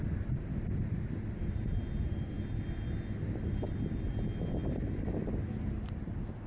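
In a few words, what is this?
wind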